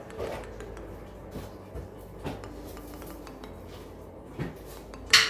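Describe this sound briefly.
Spoon, plate and spice containers clinking and knocking on a kitchen counter while spices are handled.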